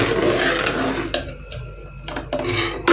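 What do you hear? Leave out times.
Metal spoon stirring a milkshake in a steel pot, scraping and clinking against the pot's sides.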